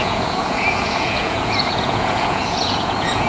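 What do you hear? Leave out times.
Steady outdoor background noise with small birds chirping briefly and repeatedly through it.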